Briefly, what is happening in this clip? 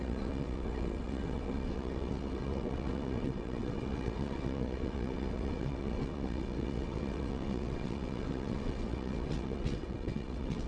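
Passenger train running, heard from on board: a steady rumble of wheels on track.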